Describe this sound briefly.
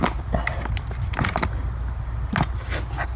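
Irregular clicks, taps and short rattles of hands handling a Poulan chainsaw's plastic housing, bar mount and nuts close to the microphone, coming in clusters with short gaps.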